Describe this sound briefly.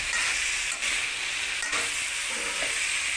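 Young jackfruit pieces with onion, tomato and green chilli sizzling in oil in a wok, while a metal spatula stirs and scrapes against the pan.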